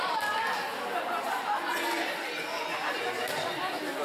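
Overlapping voices of spectators and players chattering and calling out in a large, echoing sports hall, with a couple of sharp knocks.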